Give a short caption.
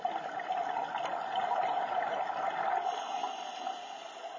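Scuba diver breathing through a regulator underwater.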